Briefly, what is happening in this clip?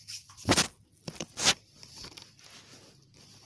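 Rustling and a few sharp knocks close to the microphone, as from the recording device being handled.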